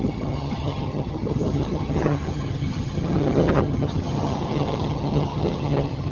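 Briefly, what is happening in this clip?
Loaded container wagons of a freight train rolling past.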